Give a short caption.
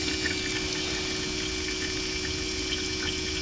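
Diesel fuel trickling faintly from the return line into a container while the jumped electric fuel pump primes the CJAA TDI's fuel filter housing: flow coming through shows the pump has got its prime.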